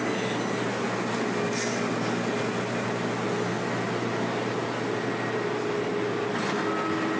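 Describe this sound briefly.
Running noise inside a WMATA 5000-series (CAF) Metrorail car.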